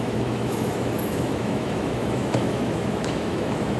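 Steady low hum and hiss of background room noise, with a faint click about two and a half seconds in.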